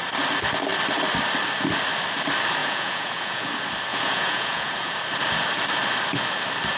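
Irregular, scattered clicks and taps of a computer keyboard and mouse being worked, over a steady hiss.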